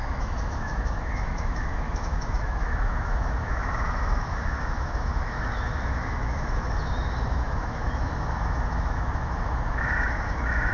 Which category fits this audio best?
Soundscapes > Nature